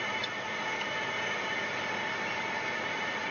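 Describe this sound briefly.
Tango Ice Blast slush machine running with a steady whirring hum while slush is dispensed into a cup.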